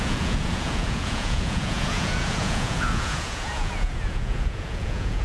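Gusting wind buffeting the microphone, with a low rumble, over the steady wash of Gulf surf.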